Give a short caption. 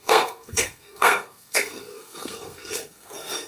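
Body percussion keeping a beat.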